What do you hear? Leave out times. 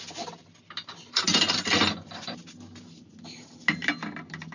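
Metal tools and engine parts clinking and knocking against each other in irregular bursts, over a faint steady hum.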